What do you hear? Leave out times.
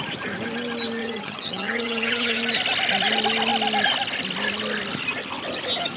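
Ducklings peeping in quick, high chirps among other wetland bird calls.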